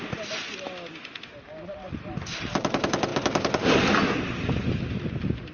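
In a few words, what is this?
machine gun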